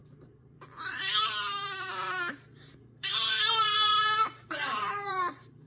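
Puppy crying in three long, loud whining cries, each one sliding down in pitch toward its end.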